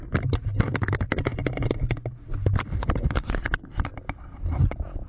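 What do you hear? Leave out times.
Wind rushing over the microphone and the fabric of an Ozone Enzo 2 paraglider wing flapping during a full stall and its recovery.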